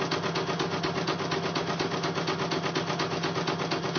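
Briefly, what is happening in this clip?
CNY E900 computerized embroidery machine stitching a design: a steady, rapid, even clatter of needle strokes.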